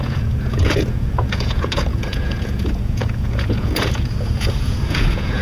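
Scattered light knocks and taps against a boat's deck, over a low steady rumble.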